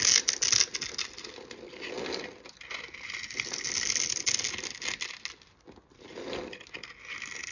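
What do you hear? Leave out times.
A utility knife blade slicing through a dry bar of soap that has been scored into a grid, the tiny soap cubes crumbling off.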